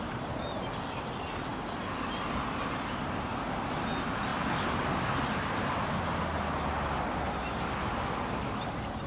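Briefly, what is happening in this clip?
Outdoor ambience.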